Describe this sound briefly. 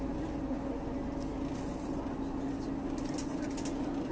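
A bus moving along the road, heard from inside the cabin.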